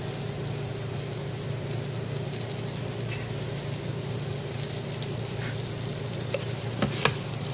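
Steady low mechanical hum, with a few faint ticks and two sharp clicks a little after six and a half seconds in.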